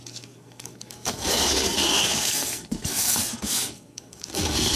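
Packing tape being torn off a cardboard box, with crinkling cardboard, in two stretches: a longer one starting about a second in and a shorter one near the end.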